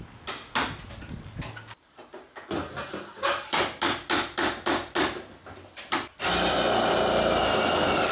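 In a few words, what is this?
drill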